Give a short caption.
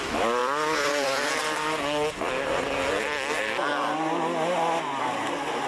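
Two-stroke motocross bike engines revving hard on a dirt track. The pitch climbs and drops over and over with throttle and gear changes. The sound switches abruptly from one bike to another several times.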